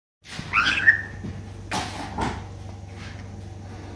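White-headed caique giving a short whistled call about a second in, followed by two soft knocks about two seconds in, over a steady low hum.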